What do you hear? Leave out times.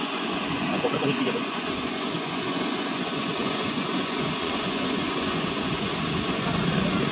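Gas brazing torch flame hissing steadily while a copper refrigerant pipe joint on a fridge is brazed.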